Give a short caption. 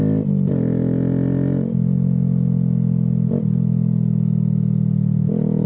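Honda Grom 125's single-cylinder four-stroke engine revving hard through a run of bends. Its pitch climbs and drops again and again.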